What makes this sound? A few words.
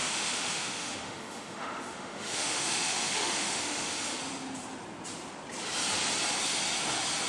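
paint scraper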